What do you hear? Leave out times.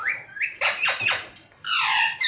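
Indian ringneck parakeet chattering and squawking in a quick run of short calls that slide down in pitch.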